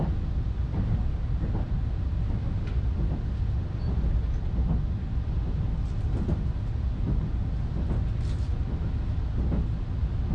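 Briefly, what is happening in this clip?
Steady low rumble of an E261 series electric express train running along the line, heard from inside the passenger car, with a few light knocks here and there from the wheels and track.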